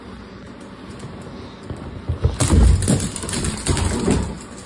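A Doberman's paws thumping and scuffing on a hard floor as it lunges in play at a small dog: one loud thump a little past halfway, then a run of lighter knocks and scrapes that stop shortly before the end.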